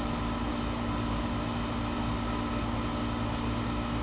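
A steady background drone: a low hum under a constant high-pitched whine, with no distinct events.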